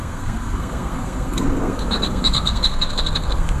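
A coin scraping the coating off a scratch-off lottery ticket, in a run of quick short strokes that is clearest in the second half.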